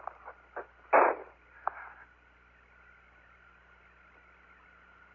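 Hiss of the Apollo air-to-ground radio link, with nothing above a fairly low cutoff. A few faint clicks and a short, loud burst of noise come about a second in, then the hiss settles to a steady level with a faint steady tone running through it.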